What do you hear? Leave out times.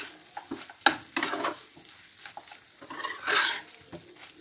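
Spatula stirring and tossing chicken pieces in a frying pan: irregular sharp taps and scrapes of the spatula against the pan between softer swishes of the food being turned.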